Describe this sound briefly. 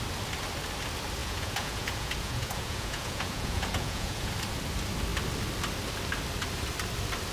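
Heavy thunderstorm rain pouring down steadily.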